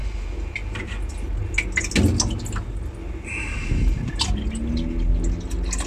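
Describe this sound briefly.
A liquid yeast starter is poured from a glass conical flask into a plastic fermenter bucket of wort, trickling and dripping.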